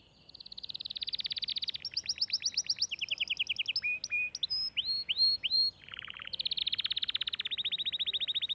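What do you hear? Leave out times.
White male canary singing: long phrases of fast trills and rapid repeated notes, with a few short pauses between phrases.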